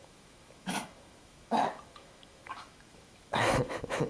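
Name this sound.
dog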